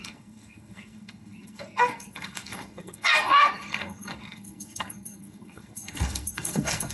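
A dog barking: one short bark about one and a half seconds in, then two louder barks in quick succession about a second later. Near the end, clattering and scraping as a screen door is pawed open.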